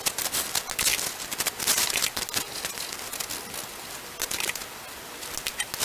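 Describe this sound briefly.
Paper being handled, creased and drawn on: many short sharp clicks and taps.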